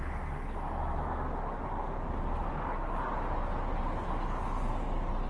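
Street traffic: a diesel city bus's engine runs close by with a steady low hum while cars drive past on the avenue. The tyre noise swells to a peak about two and a half seconds in.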